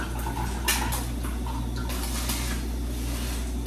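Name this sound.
frying pan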